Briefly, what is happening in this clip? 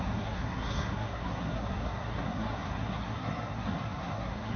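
Heavy diesel truck engine idling close by, with a steady low throb.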